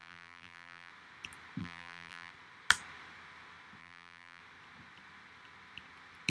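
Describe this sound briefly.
Typing on a computer keyboard: a few scattered keystrokes.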